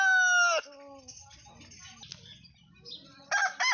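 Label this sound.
rooster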